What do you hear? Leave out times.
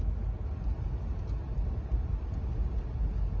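Steady low rumble of a 1992 Cadillac Brougham's V8 engine and tyres while cruising, heard from inside the cabin.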